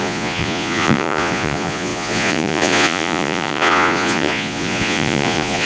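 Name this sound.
sea waves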